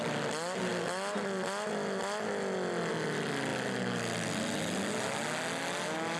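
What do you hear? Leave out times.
Demolition derby cars' engines revving.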